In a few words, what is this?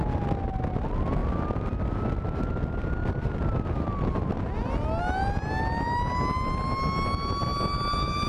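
siren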